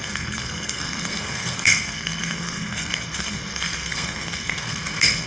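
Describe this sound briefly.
Steady hiss and low hum of a small DC motor running in place of a bike engine.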